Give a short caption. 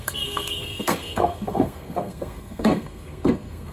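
Irregular knocks and clicks of hard plastic parts and small hardware being handled and fitted together while a children's electric ride-on motorbike is assembled.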